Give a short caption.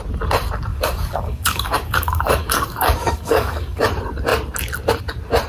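Close-miked chewing and biting of a toasted tortilla wrap with vegetable filling: a steady run of small, irregular sharp clicks and wet mouth sounds, with a few louder bites.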